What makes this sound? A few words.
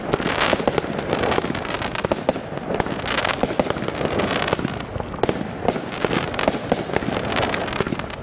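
firework barrage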